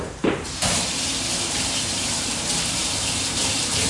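Kitchen tap running into a sink while a knife is rinsed under it: a steady rush of water that starts about a second in.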